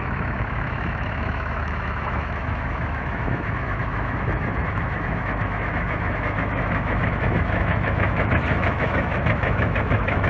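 Engine-driven dryblower running: a steady engine and blower fan, with a dense rush of air and dust. Toward the end it grows slightly louder with a fast, even pulsing. The owner says its drive belt is slipping.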